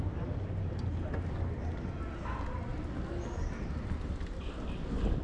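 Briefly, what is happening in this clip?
Road traffic, including a truck, heard from a bicycle riding along a city street: a steady low rumble.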